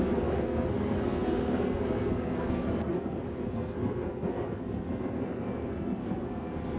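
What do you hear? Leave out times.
A boat's engine running steadily underway, a constant low drone, with wind buffeting the microphone.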